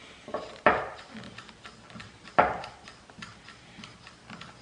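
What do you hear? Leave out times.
Hand pump of a Corky needle-type air-pressure cork extractor being worked.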